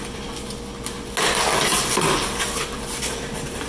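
Cardboard shipping box being opened by hand: a sudden scraping rustle of the flaps and liner a little over a second in, ending in a sharp knock.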